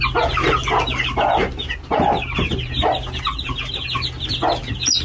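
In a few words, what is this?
chicken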